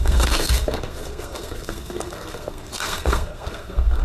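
Foil trading-card packs and box packaging crinkling as they are handled and pulled from an opened Panini Infinity box, louder twice: about half a second in and about three seconds in.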